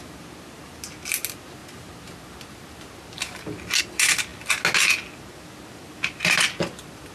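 Small sharp clicks and rattles of a clear plastic drill-bit case and thin metal drill bits being handled while changing the bit in a pin vise: a few clicks about 1.2 s in, a quick run of them from about 3.5 to 4.5 seconds in, and another brief cluster near the end.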